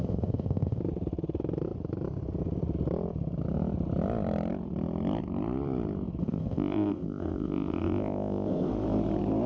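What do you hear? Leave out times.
Dirt bike engine running hard and revving up and down as the rider climbs a rough hill trail, heard close up from a camera mounted on the bike.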